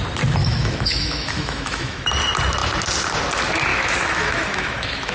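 Table tennis rally: the ball clicks sharply off bats and table, and shoes squeak on the sports hall floor. The hits come thick in the first half and grow softer and sparser toward the end.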